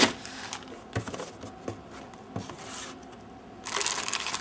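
Cardboard retail box and its packing being handled: a rustle of the box flaps at the start, light knocks and rubs of cardboard and foam, then plastic wrapping crinkling near the end.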